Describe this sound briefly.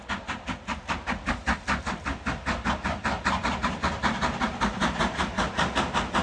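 Steam locomotive working a train past, its exhaust beats coming fast and even.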